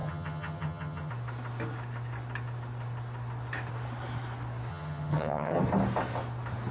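Hand tools and metal parts being handled on a small antique metal lathe: a quick, even run of light clicks for about two seconds, a few single clicks, then a louder clatter of metal knocks about five seconds in, over a steady low electrical hum.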